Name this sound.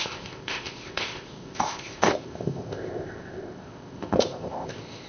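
knocks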